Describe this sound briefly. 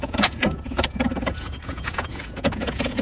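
Bench chisel prying and scraping bark off a green redbud blank held in a lathe chuck, with scattered clicks, scrapes and small knocks as the bark chips away.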